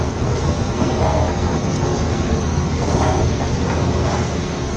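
Passenger train running at speed, heard from inside the carriage: a steady low rumble of wheels on the rails, with a faint steady hum.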